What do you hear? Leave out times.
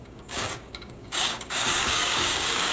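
Bosch cordless screwdriver running in short bursts as it turns screws inside a PC case.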